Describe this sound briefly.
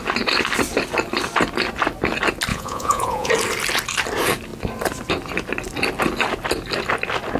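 Close-miked biting and chewing of crisp fried food dipped in cheese sauce: crunching bites, many small crackles and wet, sticky mouth sounds. Part of it is played fast-forwarded.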